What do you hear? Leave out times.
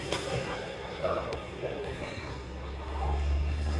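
Badminton rally sounds in a large indoor hall: sharp smacks of rackets striking the shuttlecock, short high shoe squeaks on the court floor, and a background of players' voices.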